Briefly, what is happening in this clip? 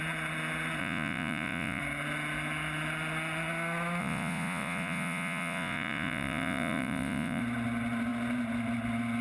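Yamaha YZ85 two-stroke single-cylinder engine in a Honda RS125 road racer running hard at speed on track.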